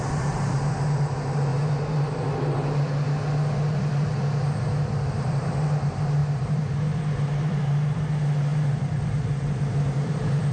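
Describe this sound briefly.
Cockpit noise of a Eurofighter Typhoon in aerobatic display flight: a loud, steady rush of airflow and twin EJ200 turbofan engine noise over a low hum.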